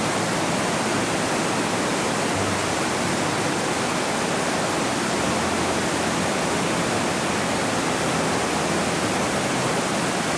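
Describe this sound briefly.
Steady, loud rush of a mountain torrent in flood plunging as a waterfall through a narrow rock gorge, the stream swollen after a storm.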